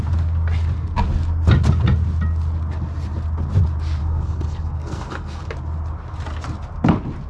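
Cardboard boxes being shifted and lifted off a wooden shipping pallet: scattered knocks and rustling, with the sharpest knock about a second in and another near the end. Footsteps on concrete, over a steady low rumble.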